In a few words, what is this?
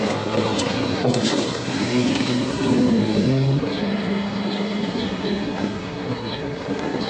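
trolling motor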